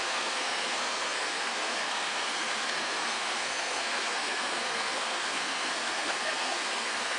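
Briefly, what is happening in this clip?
Steady rush of falling water: a small stream splashing down over mossy rocks and dripping from a weeping rock overhang, an even hiss with no pauses.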